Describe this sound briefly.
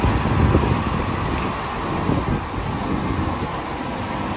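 City bus pulling away from the stop and driving past.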